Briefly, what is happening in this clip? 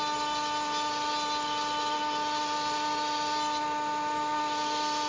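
Dental lab micromotor handpiece running at steady speed with an even hum and whine, its bur grinding a stone study model; a higher grinding hiss comes and goes as the bur touches and leaves the stone.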